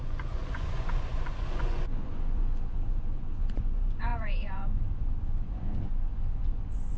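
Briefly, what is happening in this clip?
Semi truck's diesel engine running steadily, heard as a low hum inside the cab.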